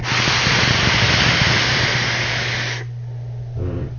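A long direct-lung draw on a rebuildable dripping atomizer (Valhalla RDA with AJ Holland coils, about 0.3 ohm at 140 watts): about three seconds of airflow hiss with the coils' deep crackle, stopping abruptly. A faint breath follows near the end.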